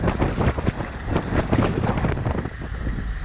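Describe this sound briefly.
Wind buffeting the microphone of a camera mounted on the outside of a moving four-wheel drive, over the rumble of its engine and tyres on a sandy dirt track.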